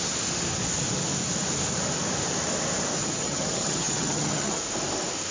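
Pressure washer spraying a steady jet of water over a car's paintwork and the wet ground: a constant hissing rush that cuts in suddenly at the start.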